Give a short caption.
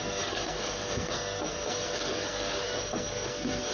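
Soft rustling and rubbing of a stuffed calico fabric body being handled and pinched while wire is wrapped around its base ring, with scattered faint ticks, over a steady faint electrical hum.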